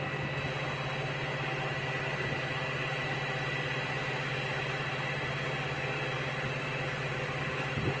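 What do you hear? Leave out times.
Mobile crane's diesel engine running at a steady drone while the crane lifts a steel duct section.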